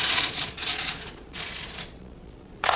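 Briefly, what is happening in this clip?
Loose plastic LEGO bricks clattering as hands sort through a pile on a tray, in several short bursts with brief pauses between them.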